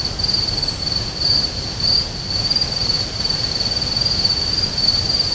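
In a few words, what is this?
cricket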